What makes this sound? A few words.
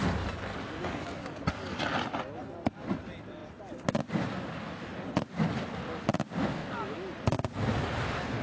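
fireworks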